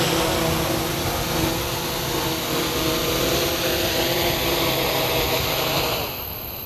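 Tarot FY690S hexacopter's six electric motors and propellers humming steadily as it hovers down to land. The hum drops away about six seconds in as it settles onto the pad.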